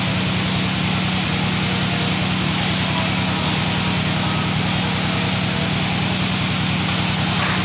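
A steady mechanical drone with an even hiss over it, unchanging throughout.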